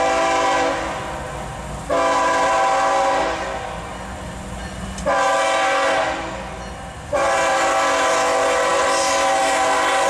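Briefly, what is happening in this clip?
Horn of a CSX diesel freight locomotive blaring a long series of long and short blasts as it passes a grade crossing.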